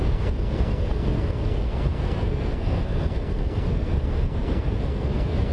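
Wind rushing over the microphone of a moving motorcycle, with the engine's steady drone underneath.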